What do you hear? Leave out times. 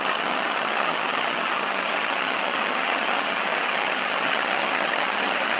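Mountain stream running over rocks: a steady, unbroken rush of water.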